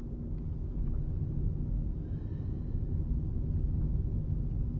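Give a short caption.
Car cabin noise while driving slowly: a steady low rumble of engine and tyres on the road.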